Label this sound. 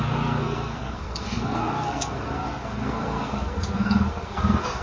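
engine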